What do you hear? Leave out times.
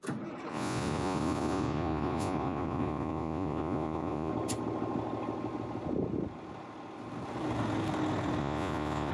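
Diesel engine of a converted fire-truck service truck running steadily while its truck-mounted Palfinger knuckle-boom crane is worked hydraulically.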